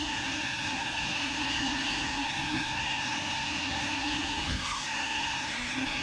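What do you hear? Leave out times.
GEPRC CineLog35 cinewhoop drone's brushless motors and ducted propellers whining, the pitch dipping and rising as the throttle changes.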